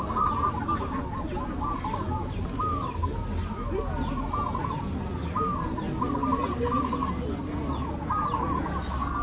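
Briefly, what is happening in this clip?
Chorus of many caged zebra doves (perkutut) cooing at once, their short clipped coos overlapping without a break, over a low background rumble.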